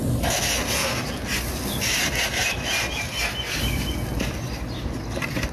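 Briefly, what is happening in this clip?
A shovel digging into dry, gravelly soil: repeated irregular scrapes and scoops of grit and stones.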